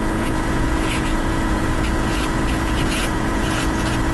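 Felt-tip marker scratching on paper as a word is written, a series of short faint strokes over a steady low hum.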